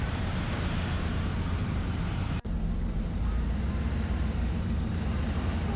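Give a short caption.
Flatbed tow truck driving in traffic: its engine runs steadily under a loud wash of road and traffic noise.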